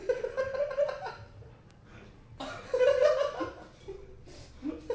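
Young men laughing, in two bursts, the second about three seconds in.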